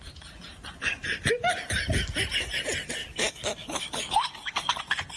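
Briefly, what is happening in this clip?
Close-miked eating sounds: wet chewing, lip smacking and slurping as chicken is bitten and noodles are eaten.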